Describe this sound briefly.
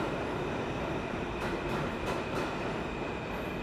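New York City subway train pulling out of the station and running past along the platform: a loud rumble with high, steady wheel squeal that comes and goes.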